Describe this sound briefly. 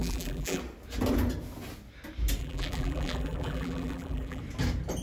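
Passenger lift from 1998 setting off: a low rumble starts suddenly and runs on steadily as the car travels. Several knocks and clunks from the doors and mechanism come over the top of it.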